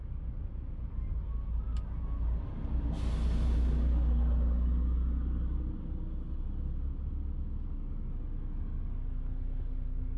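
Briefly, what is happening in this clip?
Heavy trailer truck's diesel engine running hard.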